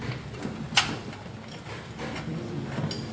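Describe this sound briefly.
Tools and parts being handled on a workbench: a few separate sharp clicks and knocks.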